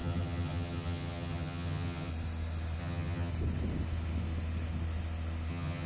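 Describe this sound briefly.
Diesel engine of a Watermaster amphibious dredger running steadily at constant speed while it drives the slurry pump, a low even hum.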